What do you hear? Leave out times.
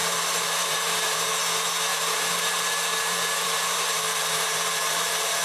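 KitchenAid stand mixer running steadily, its wire whisk beating an egg-white meringue with sugar syrup and gelatin into marshmallow mixture. A constant motor hum and whine.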